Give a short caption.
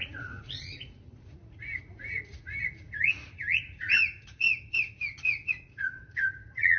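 White-rumped shama (murai batu) singing.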